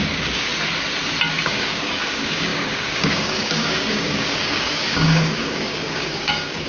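Mutton liver masala sizzling in hot oil in a pan while being stirred, with a thump at the start and a few sharp clinks of the utensil against the pan.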